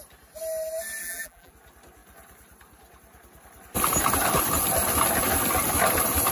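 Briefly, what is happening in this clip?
Two short toots on the steam whistle of a half-scale 65 HP Case steam traction engine.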